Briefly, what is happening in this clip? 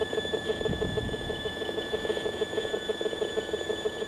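An EMFields Acoustimeter's speaker plays the radio-frequency signals it picks up from a cell tower as sound: a hissing noise with thin steady high whistles.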